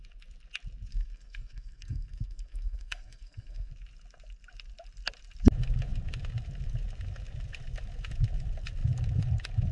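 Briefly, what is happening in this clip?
Underwater ambience: a low rumble of moving water with scattered faint clicks and crackles.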